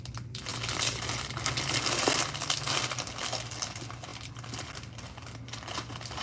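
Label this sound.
plastic packaging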